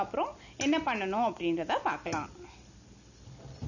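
A woman's voice speaking for the first couple of seconds, then a quieter pause ended by a single short knock.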